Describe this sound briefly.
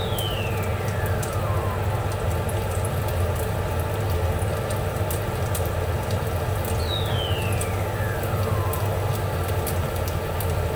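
Garlic frying gently in a little oil in a frying pan: a steady soft sizzle with many tiny pops, over a low steady hum.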